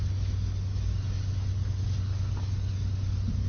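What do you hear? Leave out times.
Aerosol can of silicone slide-out lubricant spraying through its straw in long hisses.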